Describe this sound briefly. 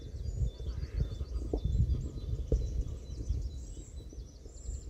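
Small songbirds chirping and twittering over a low outdoor rumble.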